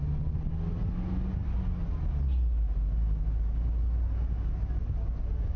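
Steady low rumble of the camera vehicle's engine while driving, with wind buffeting the microphone.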